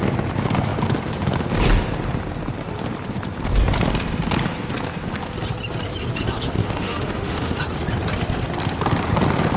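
Many horses galloping together in a cavalry charge, a dense run of hoofbeats, with a couple of heavier thumps about two and four seconds in.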